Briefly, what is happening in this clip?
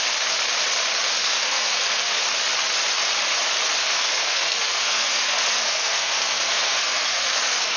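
Top Fuel dragster's supercharged Hemi V8 running on nitromethane, idling loud and steady during a pit warm-up.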